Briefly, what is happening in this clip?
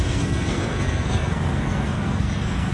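Road traffic on a highway: a steady low rumble of passing vehicles.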